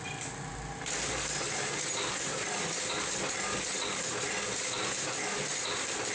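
Windmill-type platen printing press ('aspa') set up as a numbering press, running. About a second in, its metallic clatter becomes much louder and stays steady, with fine regular clicking and a heavier beat about once a second as the press cycles through sheets.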